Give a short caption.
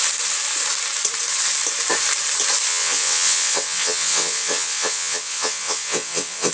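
Onion paste sizzling in hot oil in an aluminium kadhai, stirred with a metal spatula.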